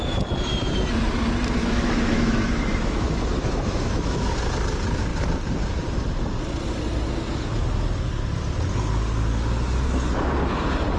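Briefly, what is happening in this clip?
Road traffic of cars and trucks heard from a moving bicycle.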